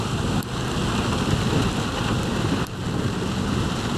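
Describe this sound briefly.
Heavy rain beating on a vehicle's roof and windshield, heard from inside the moving vehicle: a steady, dense rush with a deep rumble underneath.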